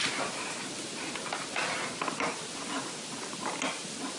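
Sparse light clicks and taps from small tools being handled at a soldering bench, the loudest about a quarter second in and the rest scattered singly and in pairs.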